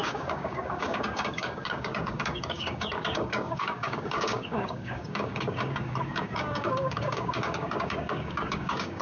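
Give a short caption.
Golden heavy buff hens clucking softly while pecking feed, their beaks striking the metal feeder tray in many quick sharp clicks.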